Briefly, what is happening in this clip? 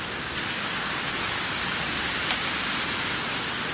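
Breeze with a very light city noise underneath.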